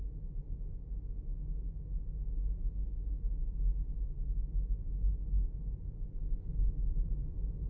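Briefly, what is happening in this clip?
Steady low rumble of a car's engine and tyres while driving slowly on a town street.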